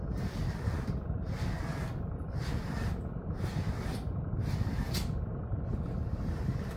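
Grooming brush swishing through a Jindo-mix dog's thick coat in repeated strokes, about one a second, with one short sharp tick a little over four and a half seconds in.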